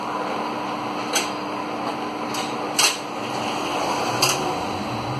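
Tram standing with a steady electrical hum and three sharp clicks; near the end its traction motors start a rising whine as it begins to pull away.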